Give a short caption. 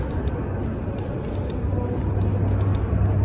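Room tone of a large indoor exhibition hall.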